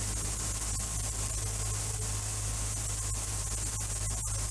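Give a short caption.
Steady hiss with a low mains hum underneath, the noise floor of an old film soundtrack, with no other sound.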